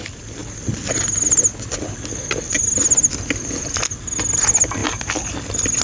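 Crisp rustling, snapping and clicking of fresh herb leaves being picked and torn by hand, with one sharper snap about halfway through. Behind it a steady high insect whine and a short high chirping trill that repeats about every second and a half.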